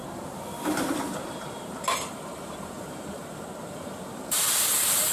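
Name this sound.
train air release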